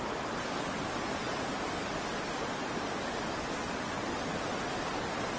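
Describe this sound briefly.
Tsunami floodwater rushing steadily: an even, unbroken noise of moving water.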